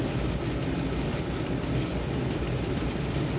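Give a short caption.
Cab of a moving ST44 'Gagarin' diesel locomotive: the steady drone of its two-stroke V12 diesel engine mixed with wheel and rail noise.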